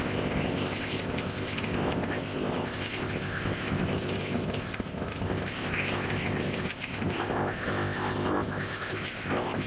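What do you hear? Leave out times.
Wind rushing over a helmet camera's microphone while a mountain bike rolls along a dirt trail, mixed with the rough noise of the tyres on dirt and the bike rattling.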